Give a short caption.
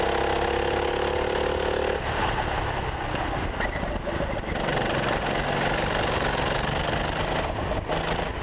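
Racing kart's engine heard on board under a steady rush of wind and road noise.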